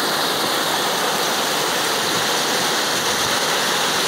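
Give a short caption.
Steady rushing of the Danube in flood, fast-flowing high water heard as an even wash of noise.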